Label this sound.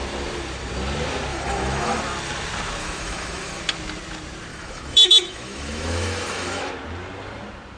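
car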